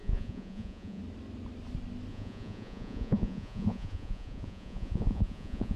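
Vehicle engine running steadily while driving, with wind noise on the microphone; a few short, louder sounds come in around the middle and again near the end.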